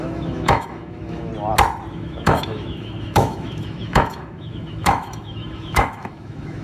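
Hand-forged Phaluong cleaver chopping Muscovy duck, meat and bone, against a chopping board: a sharp chop about once a second, nine in all.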